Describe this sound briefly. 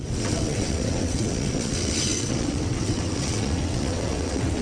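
Subway train running on an elevated track, heard from inside the car.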